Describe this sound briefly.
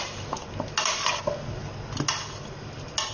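Plastic spoon knocking and scraping against a bowl while tossing chopped fruit-and-vegetable salad.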